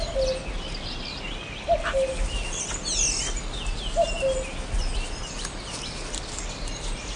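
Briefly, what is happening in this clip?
Many birds chirping.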